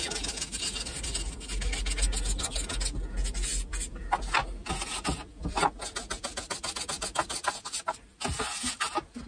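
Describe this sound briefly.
A paintbrush's bristles rubbing and scratching over a wooden box as liquid finish is brushed on, in faint, quick repeated strokes with the odd tap of the brush or box on the bench.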